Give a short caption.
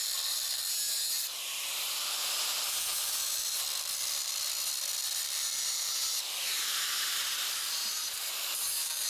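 Angle grinder with a thin cutting disc cutting through the metal casing of a microwave magnetron, a loud, steady, high grinding.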